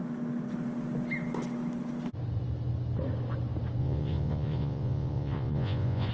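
Tennis ball struck by racquets in a rally: three sharp pops about two seconds apart, the last the loudest, over a steady low hum.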